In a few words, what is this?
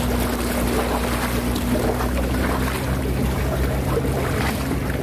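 engine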